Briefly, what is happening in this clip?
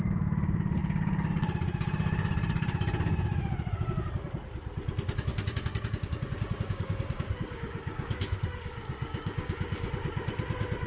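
Engine of a motorized outrigger boat running at speed.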